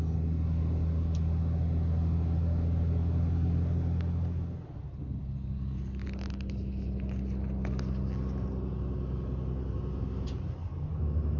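Steady low drone of a semi-truck's diesel engine heard from inside the cab while driving. Its pitch and character change abruptly about five seconds in and strengthen again near the end, with a few light clicks and rustles in between.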